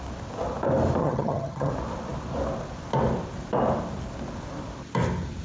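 Wooden spoon knocking against the side of a large metal cooking pot while spaghetti is stirred and tossed: four sharp knocks at uneven intervals, with soft rustling of the noodles between.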